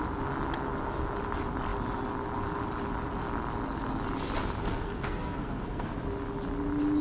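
Kaabo Wolf King GT electric scooter riding slowly: the dual hub motors whine steadily over tyre rumble on concrete. Near the end the whine grows louder and rises slightly in pitch.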